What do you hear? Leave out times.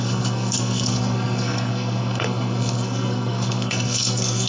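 Roasted peanuts being shelled by hand: scattered crackles of shells breaking in the fingers, with a few sharper cracks, over a steady low hum.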